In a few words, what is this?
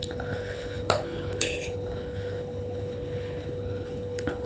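cutlery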